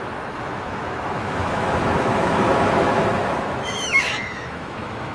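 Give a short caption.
A faint rushing ambience that swells and fades.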